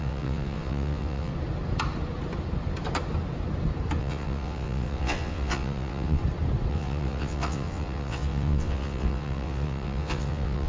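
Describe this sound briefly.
Steady low background hum with scattered light clicks and taps from hands routing a clutch line among the hoses and wiring of a car's engine bay.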